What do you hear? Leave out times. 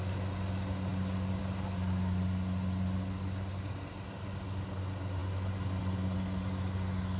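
Kubota DC70 Plus combine harvester's diesel engine and machinery running steadily under load as it cuts lodged, flattened rice.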